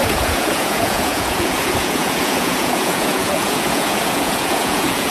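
Fast-flowing, muddy river current rushing and churning over rocks in a steady rush of water.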